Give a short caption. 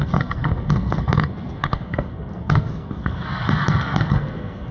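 Fireworks display: aerial shells bursting in a rapid, irregular run of bangs.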